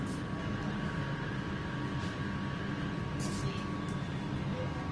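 Inside a Bombardier Innovia Metro 300 light-rail car running into a station: a steady low rumble from the car, with a constant high hum and a few faint clicks.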